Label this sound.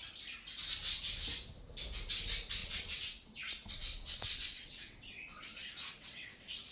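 budgerigar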